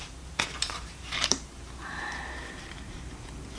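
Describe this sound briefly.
Oracle cards being handled on a tabletop: a few light taps and slides of card stock as one card is laid on a pile and the next is picked up.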